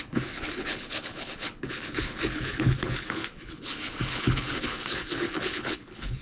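Round bristle dauber brush scrubbing wet saddle-soap lather into the leather of a work boot, in a run of uneven rough brushing strokes. The brushing stops about five and a half seconds in, followed by a short knock.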